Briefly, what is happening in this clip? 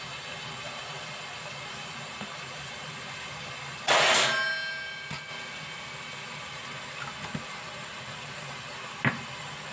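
A steel ladle and utensils clinking and knocking against a large metal cooking pot.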